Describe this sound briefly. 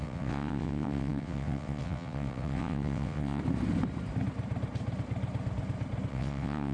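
Harley-Davidson V-twin bagger engine breathing through Bassani DNT slip-on mufflers with three-step baffles.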